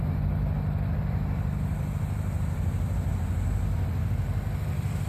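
Steady low mechanical hum with a rumble beneath it, even throughout.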